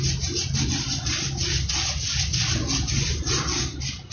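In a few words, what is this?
paintbrush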